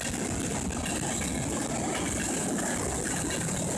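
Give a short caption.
Norfolk Southern freight train cars rolling past close by: a loud, steady rumble and rattle of steel wheels on the rails.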